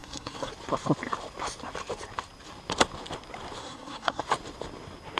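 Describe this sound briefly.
Footsteps crunching through dry fallen leaf litter, an irregular series of rustles and sharp cracks from leaves and sticks underfoot.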